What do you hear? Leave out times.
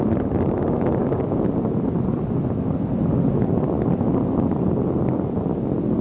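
Space shuttle Endeavour's twin solid rocket boosters and three main engines burning during ascent.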